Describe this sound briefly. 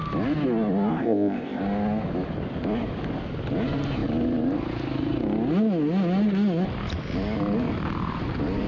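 Dirt bike engine heard from the rider's helmet camera, its pitch rising and falling again and again as the throttle opens and closes and gears change, over a constant noisy rush.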